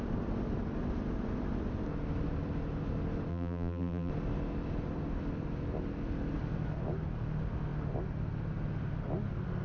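Kawasaki Ninja sport bike engine running at a steady highway cruise, mixed with heavy wind rush on a helmet-mounted microphone. The engine's pitch shifts slightly about six and a half seconds in.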